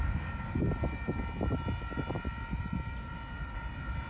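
Distant Union Pacific diesel locomotive air horn holding one long, steady chord, over irregular low rumbling.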